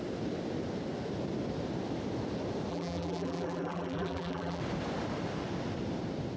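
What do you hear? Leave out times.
Ocean surf breaking on a sandy beach: a continuous wash of waves that swells and brightens each time a breaker comes in, several times over.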